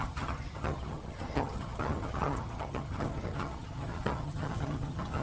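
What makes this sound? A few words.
dripping water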